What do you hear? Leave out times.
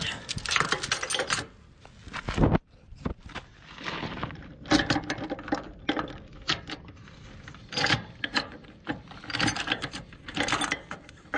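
Heavy steel chain rattling and clinking against the tractor's steel drawbar as it is worked loose and pulled free, in irregular bursts with a couple of heavier clanks.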